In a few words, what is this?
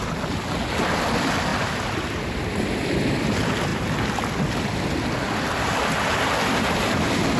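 ocean waves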